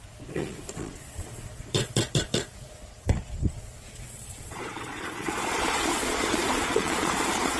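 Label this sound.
running water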